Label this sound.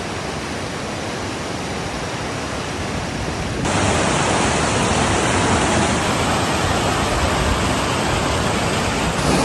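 stream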